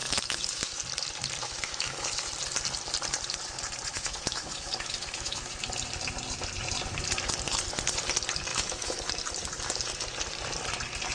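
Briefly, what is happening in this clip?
Salmon portions sizzling and crackling in hot canola oil as pieces are laid in: a steady hiss thick with sharp spits and pops. A few ice crystals left on the thawed fish add to the spattering.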